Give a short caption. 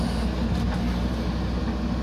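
JCB 3DX backhoe loader's diesel engine running steadily while the backhoe arm digs, with a few sharp knocks now and then.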